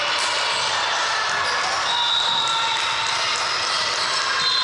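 Basketball bouncing on a hardwood gym court over steady gym noise with voices.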